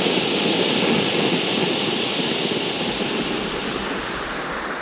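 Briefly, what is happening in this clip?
Clicks and rattles of a Jetboil stove cup being fitted together and set on its fuel canister.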